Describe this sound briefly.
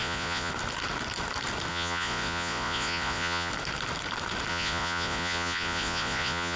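Underwater ambience on a rocky, kelp-covered seabed: a steady, dense crackling of many small clicks and pops, with a few louder clicks scattered through it.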